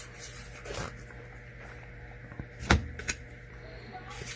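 Trading cards being handled and flipped through, with short rustles and light clicks and a single sharp knock about three seconds in.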